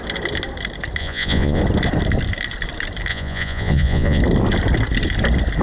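Wind gusting over the microphone in uneven surges of rumble, with scattered faint clicks and taps.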